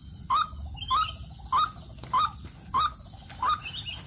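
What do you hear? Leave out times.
White-breasted waterhen (ruak-ruak) calling.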